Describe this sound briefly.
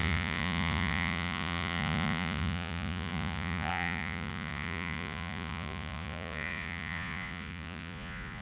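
Steady low outdoor background rumble with a light hiss, fading slightly.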